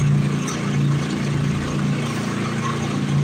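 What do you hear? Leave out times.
Engine on a bowfishing boat running steadily: a low, even hum that wavers slightly.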